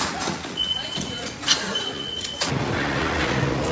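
Métro ticket gates clicking and giving two steady high beeps as people pass through. About two-thirds in, a sudden low rumble as a Paris Métro train runs along the platform.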